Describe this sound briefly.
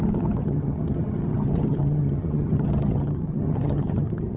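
Honda Civic Type R's four-cylinder engine heard from inside the cabin under hard driving, its note climbing and dropping several times as the car is worked through the gears, over steady road and tyre rumble.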